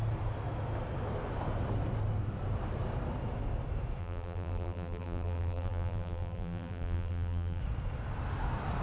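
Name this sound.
truck engine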